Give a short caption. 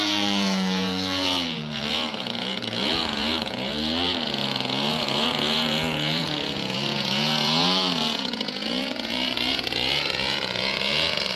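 Radio-control aerobatic model plane's engine and propeller running.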